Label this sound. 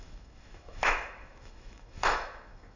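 handclap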